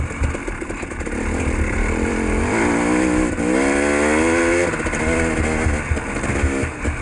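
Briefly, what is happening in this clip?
Dirt bike engine revving up and down over and over as it is ridden through changes of throttle and gear, with a few sharp knocks and clatter.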